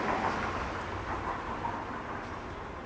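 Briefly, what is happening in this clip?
A heavy vehicle driving past on the street.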